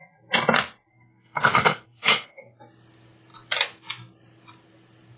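Deck of cards shuffled by hand: quick papery clatters. Several loud bursts come in the first half and a few lighter clicks follow.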